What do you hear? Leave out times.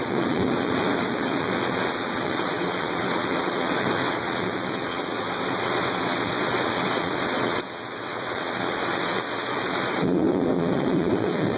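Heavy thunderstorm downpour, a steady rush of rain.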